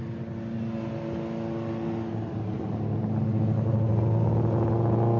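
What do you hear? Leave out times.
Race car engines running, the engine note rising and falling in pitch.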